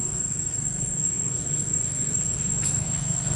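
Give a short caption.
A steady, high-pitched drone of insects over a low background hum.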